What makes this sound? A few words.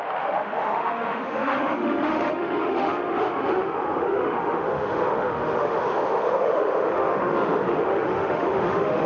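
jet engine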